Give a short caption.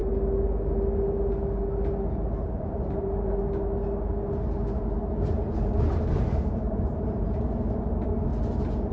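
Scania K280UD double-decker bus cruising at highway speed, heard from inside the lower deck: a steady engine and drivetrain drone with a whine that wavers slightly in pitch, over low road and tyre rumble.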